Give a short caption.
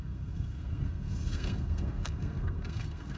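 Low, steady rumble of a Saturn car driving, heard from inside the cabin.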